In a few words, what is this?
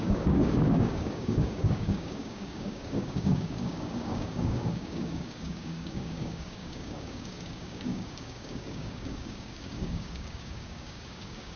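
thunderstorm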